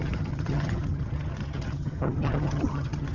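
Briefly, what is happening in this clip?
Wind buffeting the camera microphone over the rumble and rattle of mountain bike tyres on a stony dirt trail, with a couple of sharper knocks as the bike hits stones.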